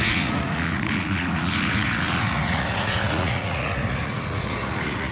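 Motocross dirt bike engines running on the track, a steady droning buzz without sharp revs.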